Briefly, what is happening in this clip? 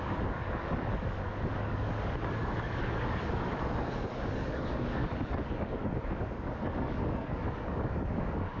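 Steady wind rush on the microphone and road noise from a moving bicycle, with a faint steady hum underneath.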